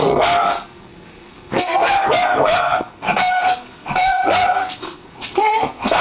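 Cavalier King Charles spaniel barking in a rapid string of short, high barks, pausing for about a second near the start.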